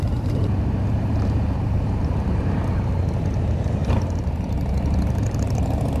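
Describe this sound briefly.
Harley-Davidson FXDR 114's Milwaukee-Eight 114 V-twin running at a steady cruise, heard from the rider's seat with wind noise over it.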